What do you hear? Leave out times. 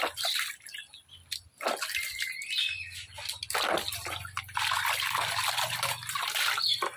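Dishes being washed by hand in water: splashing and drips, with a steel bowl and plate clinking and knocking against each other.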